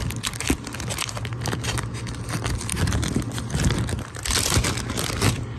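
Clear plastic zip-top bag crinkling and rustling as it is opened by hand, with many small crackles and one louder burst of rustling a little past halfway.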